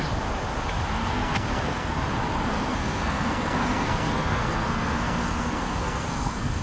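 City road traffic: a steady rumble of passing cars, with a vehicle's engine hum standing out through the middle.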